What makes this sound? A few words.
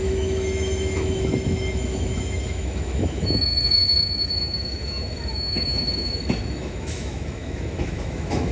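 freight train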